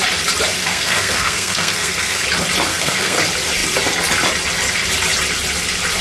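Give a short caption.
Bath tap running into a bathtub, a steady rush of water filling the tub.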